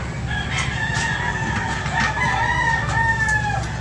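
A rooster crowing: one long crow of nearly three seconds, starting about half a second in. A single sharp clink right at the start.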